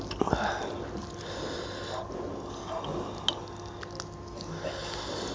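Sniffling and audible breathing of a person eating very hot chilli food, with a few sharp clicks of fingers against a metal plate as rice and curry are mixed by hand.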